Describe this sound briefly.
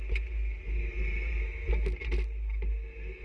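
John Deere 1026R sub-compact tractor's three-cylinder diesel running steadily under load while pushing snow.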